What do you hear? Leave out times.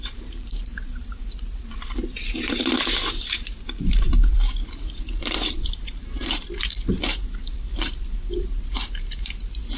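Close-miked chewing of salt-baked shelled macadamia nuts: irregular crisp crunches as the nuts are bitten and ground.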